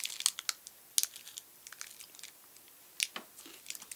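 Foil candy-bar wrapper crinkling in the hand: faint, irregular small crackles.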